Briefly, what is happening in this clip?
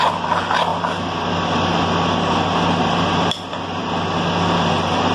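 A steady background hiss and hum.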